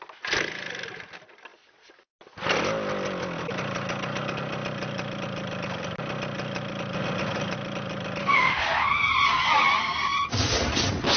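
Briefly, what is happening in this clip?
Motorcycle being kick-started.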